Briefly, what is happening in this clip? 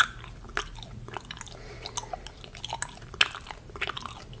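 Hubba Bubba bubble gum being chewed close to the microphone: a busy, irregular run of sharp mouth clicks and smacks.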